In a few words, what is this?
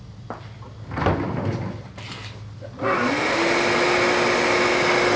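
vacuum cleaner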